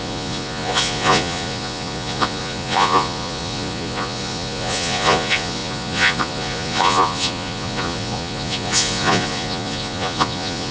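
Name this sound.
tennis racket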